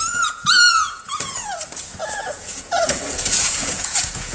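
American bully puppy whining: a string of high, arching cries in the first two seconds, then fainter ones.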